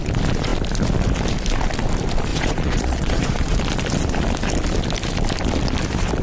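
Loud, steady rushing noise with constant fine crackling, the dense sound bed of a subliminal edit.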